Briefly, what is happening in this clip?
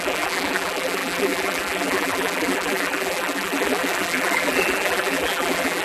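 Steady rush of a river or stream flowing.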